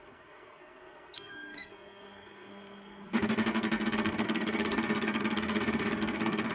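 Anycubic i3 Mega 3D printer: a few short touchscreen beeps, then from about three seconds in its stepper motors start a loud, steady, fast-pulsing buzz as the bed is driven backwards. The wire to the limit switch pulled out as the bed moved back, so the bed was not stopped at its end of travel.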